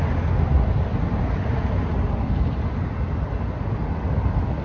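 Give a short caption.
Steady rumble of road traffic, with trucks crossing a highway overpass, and wind on the microphone.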